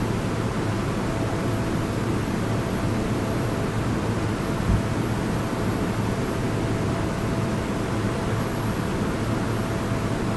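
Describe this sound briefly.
Steady noise of a parked jet airliner running on the apron, a hiss over a low hum.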